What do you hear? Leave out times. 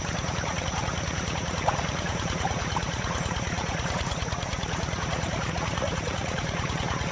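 Mini diesel engine running steadily, driving a belt-driven water pump, with a fast, even chugging and a thin high whine.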